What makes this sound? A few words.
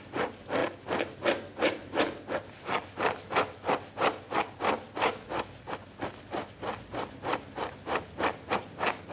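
grooming brush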